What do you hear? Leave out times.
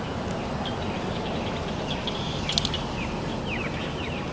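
Outdoor forest ambience.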